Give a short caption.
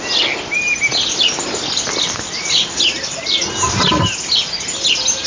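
A chorus of many small birds chirping continuously, a dense stream of short, high, quickly falling notes.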